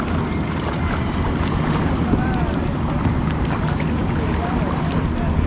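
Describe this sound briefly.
Boat moving across choppy lake water.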